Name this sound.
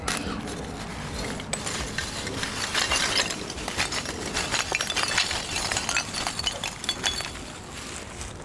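charcoal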